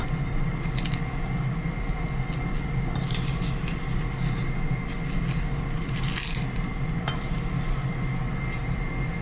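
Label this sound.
scissors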